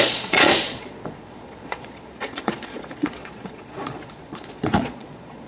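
Pneumatic nail gun firing twice about half a second apart, each shot a sharp bang with a short burst of air hiss, driving nails into a 3/4-inch plywood window sill; a few lighter knocks follow.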